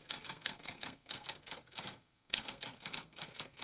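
Typewriter typing: a quick run of sharp keystrokes, several a second, with a short pause about two seconds in before the typing resumes.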